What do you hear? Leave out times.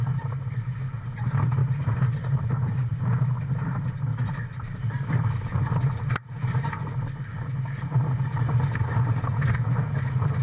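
Mitsubishi Triton ute driven off-road, heard from under the rear axle: a loud, steady low drone of engine, driveline and tyres.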